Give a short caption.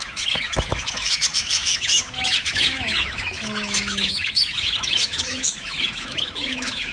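A flock of budgerigars chattering continuously: a dense, overlapping mix of chirps, squawks and warbling calls.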